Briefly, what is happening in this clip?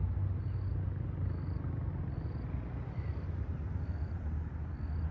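A low rumble that swells and fades.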